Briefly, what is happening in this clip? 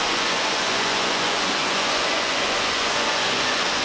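Water rushing through a storm-drain tunnel, really loud and steady.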